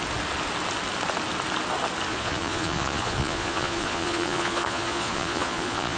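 Steady rain falling, an even hiss with a few sharp drop ticks, the loudest about four and a half seconds in.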